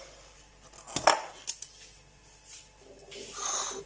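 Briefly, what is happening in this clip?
Electric hand mixer with dough hooks running steadily, mixing flour and water into bread dough.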